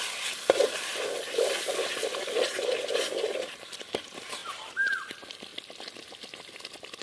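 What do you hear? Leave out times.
Thick tomato-and-spice masala gravy sizzling in a black kadai while a perforated metal spatula stirs and scrapes through it, in bouts of quick strokes. This is the masala being fried down for crab curry.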